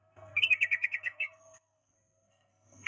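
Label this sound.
bulbul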